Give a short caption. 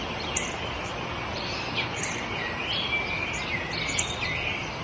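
Sparrows chirping: many short, high chirps scattered over a steady outdoor background hum.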